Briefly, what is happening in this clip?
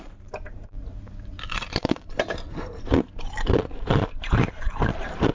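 Thin ice shell of a frozen water ball being cracked open with the point of a pair of scissors.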